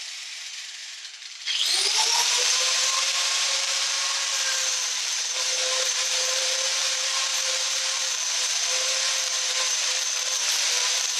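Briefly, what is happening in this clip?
Angle grinder fitted with a Lancelot 22-tooth saw-chain carving disc, running at speed and cutting into a log. Its steady whine wavers in pitch as the disc bites into the wood.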